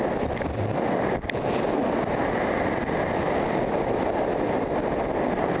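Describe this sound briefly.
Wind rushing over a body-worn camera's microphone and the scrape of sliding down a groomed ski slope over packed snow, growing louder as speed builds.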